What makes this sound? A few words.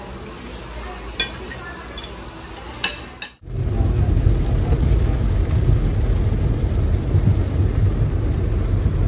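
dishes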